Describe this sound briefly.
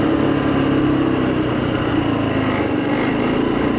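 Honda SH150i scooter's single-cylinder four-stroke engine running at low speed, its pitch rising and falling with the throttle.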